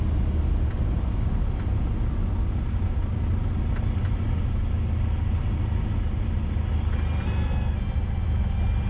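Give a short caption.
Cessna 172SP cabin with its four-cylinder Lycoming engine droning steadily through the final approach.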